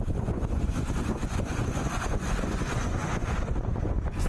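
Tractor engine running and its tyres on the slushy road as it drives past close by, loudest about one to two seconds in.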